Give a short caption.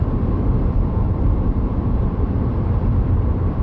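Car driving at about 55 mph, with steady road and engine noise heard from inside the cabin.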